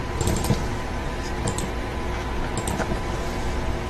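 Light clicks of a computer mouse in short clusters of two to four, about once a second, over a faint steady hum.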